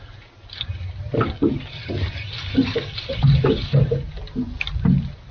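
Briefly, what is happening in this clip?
Water slapping against the hull of a drifting boat in irregular splashes, over a steady low rumble of wind on the microphone.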